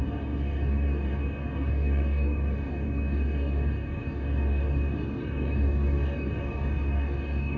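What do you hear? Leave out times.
Airbus A320 jet engines heard inside the cabin during the climb after takeoff: a steady drone made of several held tones over a rushing noise, with a low rumble that throbs in regular beats.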